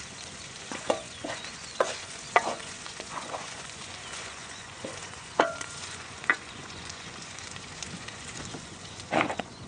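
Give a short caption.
A wooden spatula stirring and scraping rice-and-herb dolmeh filling in a wide metal pan over a wood fire.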